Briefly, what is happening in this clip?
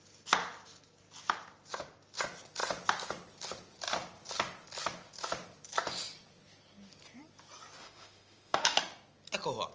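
Chef's knife chopping an onion on a cutting board.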